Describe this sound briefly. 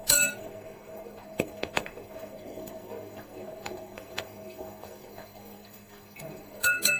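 Metal spoon clinking against a glass mixing bowl: a few sharp clinks with a short ring.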